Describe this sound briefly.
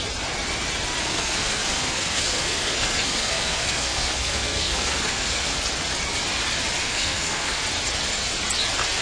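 Outdoor ambience.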